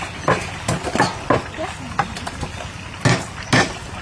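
Raw pork intestines being squeezed and rubbed by hand in a stainless-steel bowl of water: irregular wet squelches and slaps, a few of them sharper and louder than the rest.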